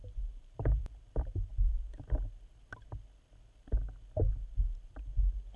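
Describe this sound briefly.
Muffled underwater sound picked up by a GoPro in its waterproof housing beneath the lake surface: irregular low thuds and rumbles of water moving against the camera, with scattered short clicks and knocks.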